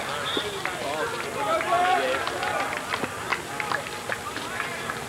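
Several indistinct voices talking and calling out over one another, no words clear, with a few short sharp knocks scattered through.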